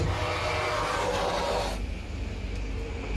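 Bonfedi roped hydraulic elevator's valve hissing loudly for about two seconds and then cutting off sharply, over a steady low hum. A short sharp clack comes near the end.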